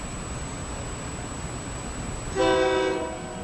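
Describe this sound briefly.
Approaching train sounding its multi-note horn in four blasts: a short one, a longer one, another short one.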